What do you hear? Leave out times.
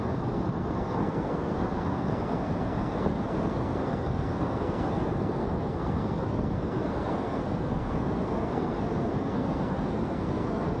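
Steady, loud rush of wind on the microphone in flight, mixed with a paramotor engine running at a constant throttle.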